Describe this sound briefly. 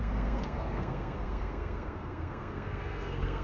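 Road traffic going past.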